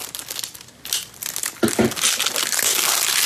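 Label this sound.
card pack wrapper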